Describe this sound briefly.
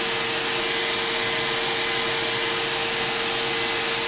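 Lego model steam engine with Brown valve gear running: a steady mechanical whir with a constant humming tone and no separate knocks.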